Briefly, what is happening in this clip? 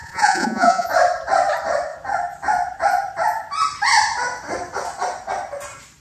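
Three-week-old American Bully puppies yipping and squealing.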